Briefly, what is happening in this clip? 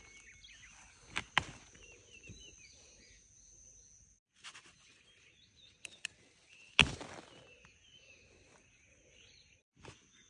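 Outdoor garden ambience: birds chirping over a steady high-pitched whine, with a few sharp clicks and knocks from the plants and fruit being handled.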